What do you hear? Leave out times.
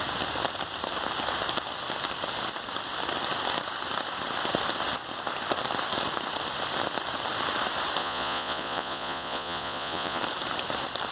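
Steady rain falling, an even hiss with scattered individual drop hits.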